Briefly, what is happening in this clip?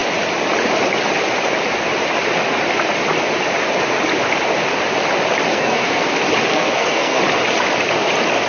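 Rocky river rushing over rapids and boulders: a steady rush of flowing water.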